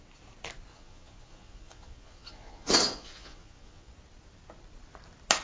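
Nylon zip ties being ratcheted tight around a bicycle frame: a few light clicks, then one loud zipping rasp of the tie pulled through its catch about halfway. Near the end comes one sharp snap of wire cutters clipping off the tail.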